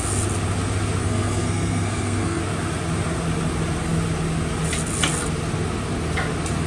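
Steady low mechanical hum, with a few faint clicks in the second half.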